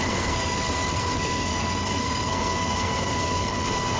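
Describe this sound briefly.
Cabin noise inside a UH-60 Black Hawk helicopter in cruise flight: a steady rush of rotor and engine noise with a constant high whine, unchanging throughout.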